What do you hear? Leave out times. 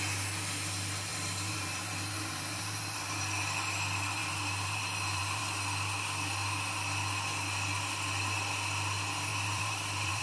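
FDT6000 brake disc lathe skimming a spinning brake disc: a steady motor hum under a high-pitched whine and hiss from the cutting tool working across the disc face.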